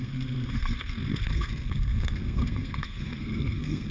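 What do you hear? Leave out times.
Mountain bike riding over a city street, heard from a bike-mounted camera: wind rumble and tyre noise with short rattling clicks from the bike.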